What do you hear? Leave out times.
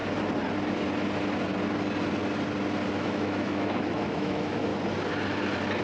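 Bakery machinery running: a steady mechanical hum with a held low drone, from the dough-dividing machine and its flour-covered dough table.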